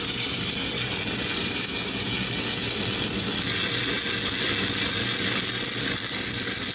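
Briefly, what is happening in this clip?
Stick welding with a 7024 heavy-coating drag rod: the arc crackles and fries steadily as the rod is dragged along a thick beveled steel joint on a backing strap.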